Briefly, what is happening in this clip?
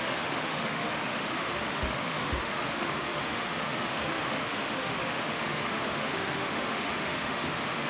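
Rushing river water: a steady, even noise.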